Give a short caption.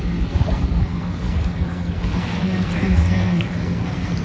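Wind rumbling on the microphone, with a steady low hum underneath.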